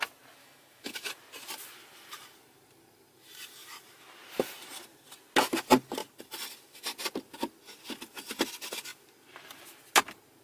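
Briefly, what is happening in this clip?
Centre-console armrest storage bin being opened and handled by hand: irregular clicks, knocks and rubbing of the lid and its contents.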